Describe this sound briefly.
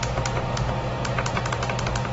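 Quick, irregular clicking of a FrSky Taranis X9D Plus radio transmitter's menu buttons as a name is entered letter by letter, over a steady low hum.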